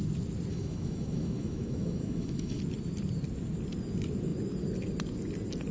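A cat eating dry kibble, with faint, irregular crunches that come mostly in the second half, over a steady low rumble.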